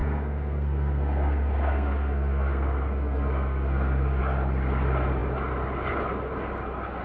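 CP-140 Aurora (Canadian P-3 Orion) flying past with its four Allison T56 turboprop engines running. It makes a steady low hum over propeller and engine noise, and the low hum fades about six seconds in.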